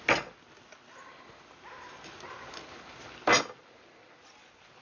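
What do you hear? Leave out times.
Large kitchen knife chopping a herring into thick chunks, the blade knocking sharply on a wooden cutting board.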